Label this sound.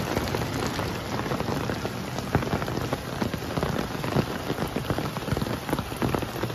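rain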